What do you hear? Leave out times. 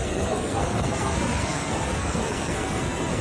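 Sea surf washing onto a sandy beach, with wind rumbling on the microphone.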